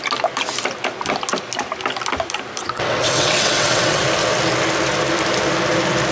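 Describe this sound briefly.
Kitchen work sounds.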